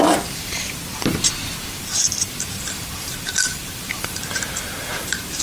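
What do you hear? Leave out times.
Handling noise from a disassembled LED bulb being turned in the fingers.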